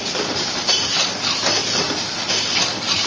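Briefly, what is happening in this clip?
Full-automatic biscuit cartoning machine running: a continuous clatter of rapid mechanical clicks and knocks over a steady hiss and a low hum.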